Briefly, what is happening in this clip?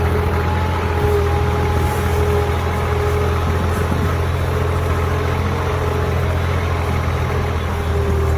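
Iseki TS3910 tractor's diesel engine running steadily while it hauls sacks of paddy.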